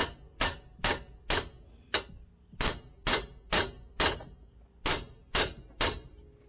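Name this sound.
hammer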